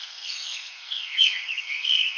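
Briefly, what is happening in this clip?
Small birds chirping: a steady stream of short, high chirps, one after another.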